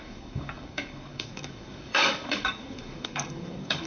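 Scattered light clicks and taps from plastic medical supplies being handled as a blood draw is readied, with one sharp, louder click about two seconds in.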